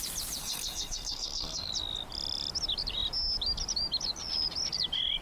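Birdsong: a fast run of repeated high, falling notes, about six a second, for the first couple of seconds, then varied warbling phrases.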